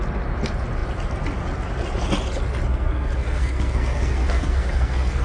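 Steady low rumble and hiss of wind and harbour water, a little louder after about four seconds.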